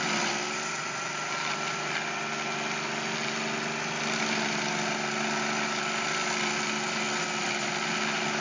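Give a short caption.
Carlton 7015 stump grinder running hard while its cutter wheel grinds into a large fir stump and throws wood chips. The engine note sags in pitch and recovers a few times as the wheel bites into the wood.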